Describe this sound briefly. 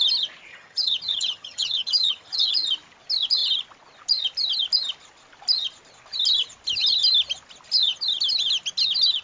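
A colony of kecial kuning white-eyes chirping together: rapid, high, short chirps in quick clusters with brief pauses, many birds overlapping.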